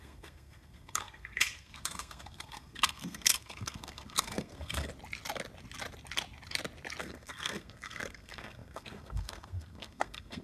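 Dog crunching and chewing a tortilla chip: many sharp, irregular crunches coming quickly one after another.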